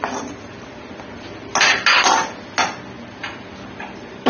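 A metal spatula scraping and knocking against an iron kadai as fried cashews and raisins in ghee are pushed out of it onto rice in an aluminium pot. There are several separate clanks and scrapes, with a sharp clank near the end the loudest.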